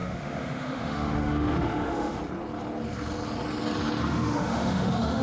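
An engine running steadily with an even hum.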